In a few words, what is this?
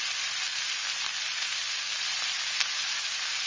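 frying onions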